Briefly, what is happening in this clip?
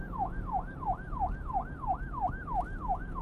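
A siren yelping.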